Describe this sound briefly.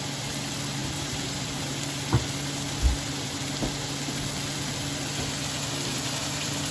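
Chopped red onions sizzling as they sauté in oil in a nonstick wok, over a steady low hum.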